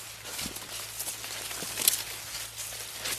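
Maize stalks and leaves rustling as someone pushes through a cornfield on foot, with footsteps and a few sharper crackles of leaves.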